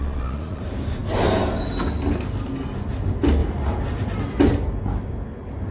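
A hand rubbing and smudging charcoal across drawing paper: a soft scrubbing swish about a second in, then two short knocks, the second the loudest.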